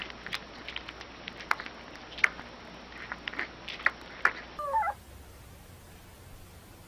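Newborn puppy suckling on a baby bottle's teat: a run of small wet clicks and smacks. Just after a cut about four and a half seconds in, a second puppy gives one brief, wavering high squeak, followed by faint steady hiss.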